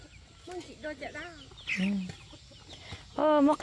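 Free-ranging chickens clucking quietly in short calls, then a loud voice calls out near the end.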